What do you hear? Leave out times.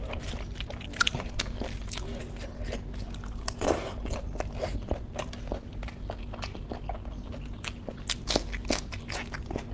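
Close-miked chewing and biting, full of small crisp crunches, as crisp lettuce leaves are bitten and eaten along with rice and dal.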